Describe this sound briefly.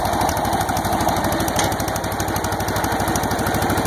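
John Deere 320 tractor's two-cylinder engine running steadily with a rapid pulsing beat, turning a John Deere 403 rotary mower through the PTO shaft.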